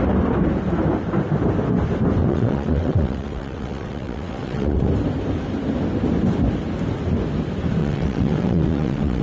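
Thunder: a sudden clap right at the start that rolls and rumbles for a few seconds, then a second peal about four and a half seconds in, rumbling on afterwards.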